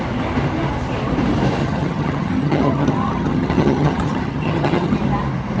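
Steady running noise of an electric commuter train heard from inside the passenger car: a rumble of wheels on the rails, with the train on the next track running alongside.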